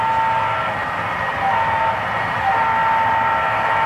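A model diesel locomotive's WOWSound decoder sounding a chime air horn through its small onboard speaker: a long blast, a short one, then a long one. Under it is a steady hiss of running noise.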